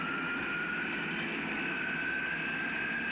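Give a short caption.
Twin-engine jet airliner coming in to land: its engines make a steady rushing noise with a whine that climbs slowly in pitch throughout.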